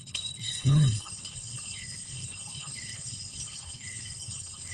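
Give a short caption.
Tropical plantation ambience: a steady high insect drone.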